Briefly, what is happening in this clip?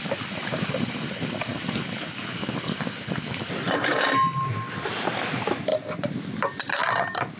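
Ice cubes dropped one at a time into a very thin (0.9 mm) glass, each one clinking against the glass with a short ringing tone.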